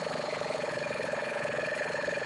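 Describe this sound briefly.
A small fishing boat's diesel engine running steadily.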